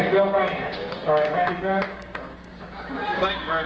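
A man's voice speaking, the words not made out, with a short pause about two seconds in.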